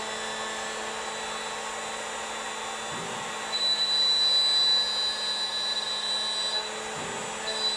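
CNC milling spindle at about 7,500 RPM with a 1/4-inch carbide roughing end mill, surfacing an aluminum block with a steady whine. About three and a half seconds in, a loud high squeal of chatter vibration sets in for about three seconds, eases, and comes back near the end. The machinist puts the squealing vibration down to a dull cutter.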